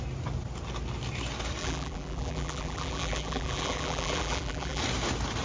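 Soft rustling and crinkling of white packing tissue paper being handled and folded back from shoes in a cardboard shoebox, busier and a little louder in the second half.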